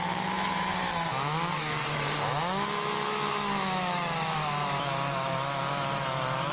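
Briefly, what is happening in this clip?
Several two-stroke chainsaws running at once, their engines constantly revving up and down as they cut into wood for carving.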